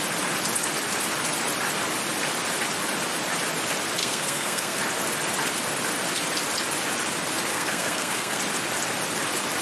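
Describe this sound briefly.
Steady rain falling: an even, unbroken hiss with scattered sharper drop ticks.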